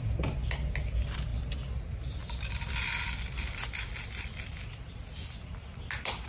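A cat walking across a diamond painting canvas, rustling and crinkling its plastic cover sheet, with scattered light clicks. The rustle is strongest about two and a half to three and a half seconds in, and there are two sharp clicks near the end.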